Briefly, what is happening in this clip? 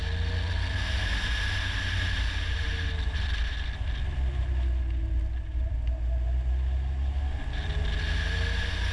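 Polaris Slingshot engine running on the move, its pitch rising and falling several times as it speeds up and eases off, over a heavy low rumble of wind and road noise picked up by a camera on the hood.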